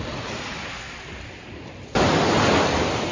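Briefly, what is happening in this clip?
Sea surf with a light wind hiss.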